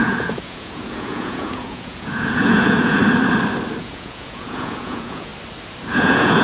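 A woman's slow, deep breathing: three longer, louder breaths about three and a half seconds apart, with softer breaths between them.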